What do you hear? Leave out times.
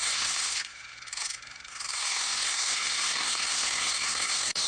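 Large red oak bowl spinning on a wood lathe while a bowl gouge cuts into its face: a loud, steady hiss of shavings tearing off.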